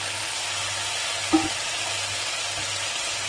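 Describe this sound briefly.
Chicken strips sizzling in oil in a stainless steel frying pan, stirred and turned with a wooden spatula. A few sharp knocks of the spatula on the pan.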